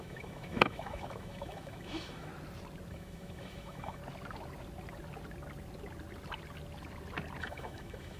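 Small electric trolling motor on a kayak running with a steady low hum and a faint steady whine, the kayak moving through calm water. One sharp click about half a second in.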